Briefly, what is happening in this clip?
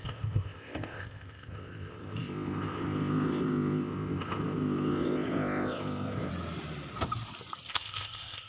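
Pickup truck engine starting and running.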